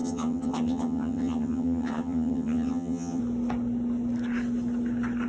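Paper pages of a sticker book being turned and handled: scattered light clicks and soft rustling. A steady low hum runs underneath.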